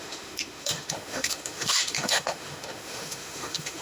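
Spatula scraping and clicking against a kadai while stirring a wet mash of potato, milk, sugar and mawa. The scrapes and clicks are irregular, with a dense cluster near the middle.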